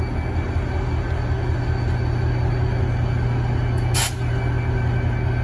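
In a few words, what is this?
diesel locomotive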